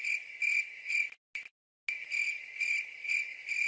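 Crickets chirping in an even pulsing rhythm, about two pulses a second, cutting out for about half a second near the middle.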